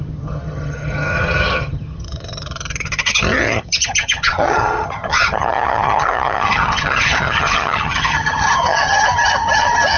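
Ring-tailed lemurs calling: from about three and a half seconds in, a chatter of overlapping chirping calls mixed with sharp clicks. Before that comes a low rumble with a short wavering call.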